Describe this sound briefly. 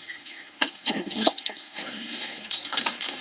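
Irregular clinks, taps and knocks of metal engine parts and hand tools as a Honda MB50 50cc engine's cylinder and head are fitted and tightened down.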